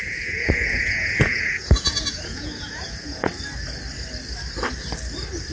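Boer goats bleating faintly over a steady high buzz that stops about two seconds in. A few sharp clicks sound through it, the loudest about three and a half seconds in.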